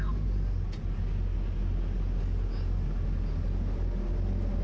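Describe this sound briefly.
Pro Street Chevy Nova's engine rumbling low and steady as the car cruises at low speed, heard from inside the car.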